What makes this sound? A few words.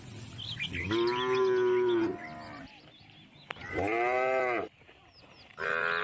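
calf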